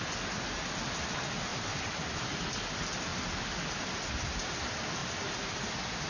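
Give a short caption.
Steady rain falling.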